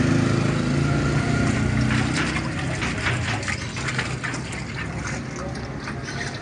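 An engine idling with a steady low hum, and a run of irregular clicks and light clatter from about one and a half seconds in. The sound cuts in and cuts off abruptly.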